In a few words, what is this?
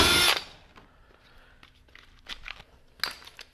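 cordless drill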